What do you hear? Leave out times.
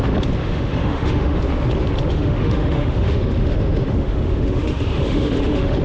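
Mountain bike riding fast on a dirt forest trail: steady wind rumble on the bike-mounted camera's microphone, with tyre noise and frequent small rattles and clicks from the bike over the bumps.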